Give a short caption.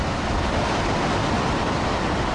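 Ocean surf breaking on a steep sandy beach.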